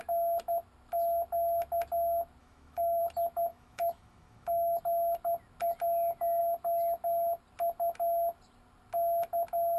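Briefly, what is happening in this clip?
Morse code (CW) hand-sent with an iambic paddle key: the Rockmite 40 transmitter's signal, received on a Kenwood R1000, as a clean steady mid-pitched tone keyed into dots and dashes in groups, described as a lovely tone.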